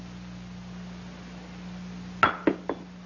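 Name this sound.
knock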